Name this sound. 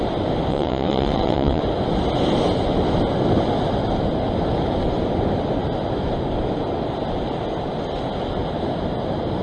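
ocean waves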